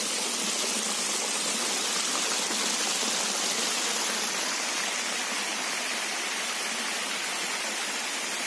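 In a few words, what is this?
waterfall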